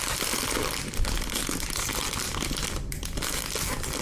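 Blind-bag toy packaging crinkling as it is torn open and handled: a dense run of crackles with a brief pause about three seconds in.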